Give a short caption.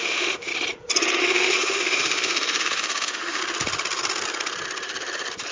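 Wood lathe turning a wooden blank while a turning tool cuts it: a continuous scraping, hissing cut with shavings peeling off, over the steady hum of the lathe motor.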